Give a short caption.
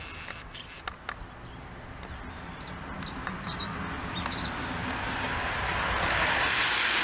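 Small birds chirping over a quiet background.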